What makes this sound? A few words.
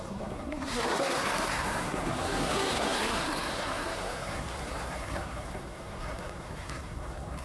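ocean waves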